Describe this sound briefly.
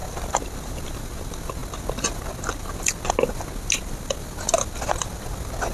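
A person eating fried fish and rice by hand: chewing and crunching with wet mouth clicks and smacks, scattered irregularly, with a few longer spells of chewing.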